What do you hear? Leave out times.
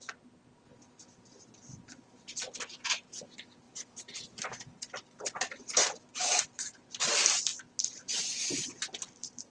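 Thin card pages being handled and thread being pulled through their stitching holes during coptic-stitch book binding.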